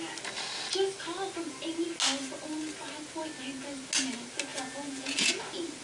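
Three sharp plastic clicks a second or two apart as a micro SIM card and its packaging are handled, with a faint wavering voice-like hum underneath.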